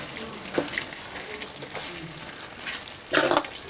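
A metal spoon stirring prawns in a thick masala gravy in an aluminium kadai over low heat, with a steady sizzle, a few light clicks and a louder scrape of the spoon against the pan a little past three seconds in.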